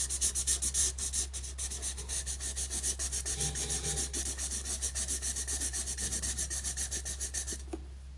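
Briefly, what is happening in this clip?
Felt-tip marker scratching on paper in rapid colouring strokes, with a few short pauses.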